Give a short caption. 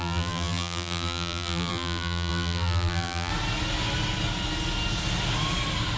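Electric motor and propeller of a small foam RC airplane whining in flight, its pitch slowly rising and falling as the throttle changes while the plane hovers and manoeuvres, with a steady low hum underneath.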